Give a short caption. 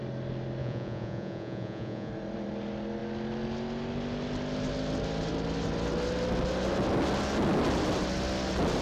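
BMW S1000RR inline-four sport bike engine running hard with heavy wind noise, its revs climbing and stepping through the gears.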